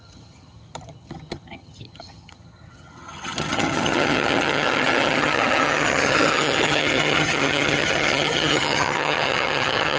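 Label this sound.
blender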